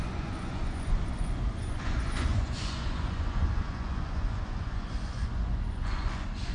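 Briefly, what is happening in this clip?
Road traffic passing, led by heavy Mack semi-trucks' diesel engines, with a couple of short air-brake hisses.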